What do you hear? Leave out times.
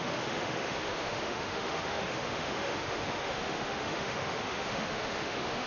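Forest stream cascading over boulders in a small white-water fall, a steady, even rushing and splashing.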